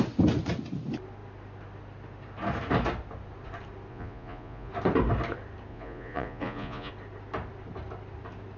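Bumps and knocks, then a cat leaping onto the top edge of an open wooden door: a loud knock as it lands, followed by lighter clicks and rattles from the door as it clings on.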